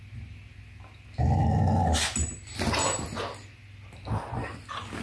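Carolina dog growling in play: one long growl about a second in, then several shorter growls.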